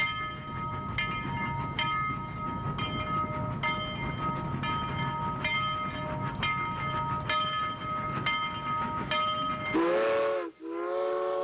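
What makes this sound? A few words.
steam train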